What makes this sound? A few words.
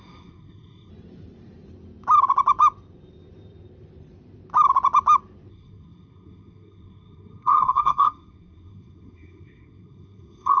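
zebra dove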